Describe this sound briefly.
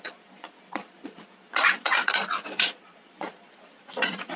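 Wooden spatula stirring a thick chicken curry gravy in a non-stick pan.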